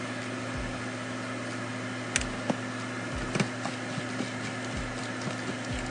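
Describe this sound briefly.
Steady hum of kitchen appliances, broken by a few sharp clicks and taps from spice shakers and a plastic bowl being handled in a steel sink.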